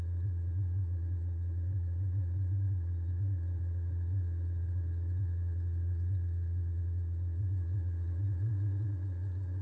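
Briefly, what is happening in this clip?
Steady, loud low hum of a running machine with a few fainter higher tones, unchanging throughout, picked up underwater in a fish pond.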